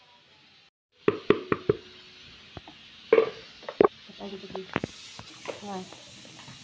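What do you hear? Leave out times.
Steady hiss of a pressure cooker with beans cooking on the stove.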